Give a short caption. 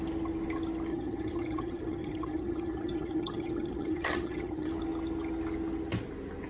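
Euhomy countertop ice maker running: a steady hum with water trickling inside.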